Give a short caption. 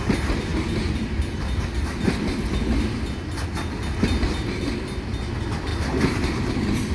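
Loaded freight cars of a Union Pacific manifest train rolling past at a grade crossing: a steady rumble with wheels clattering over the rail joints. The crossing bells, one of them a Safetran mechanical bell, keep ringing over it.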